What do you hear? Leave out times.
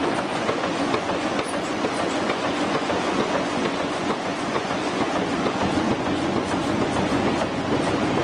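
Manroland Roland 708 eight-colour sheetfed offset press running: a loud, steady mechanical clatter with dense, rapid clicking.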